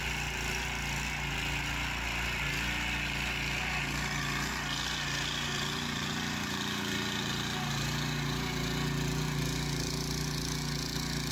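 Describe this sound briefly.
Ruris 751 KS walk-behind motor cultivator with eight tines, its small engine running steadily under load as it tills the soil. It gets slightly louder as it comes closer.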